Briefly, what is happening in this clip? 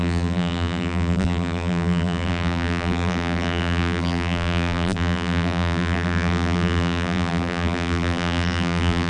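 Outdoor ambience over rural hills: a steady background of rumble and hiss with scattered short bird chirps.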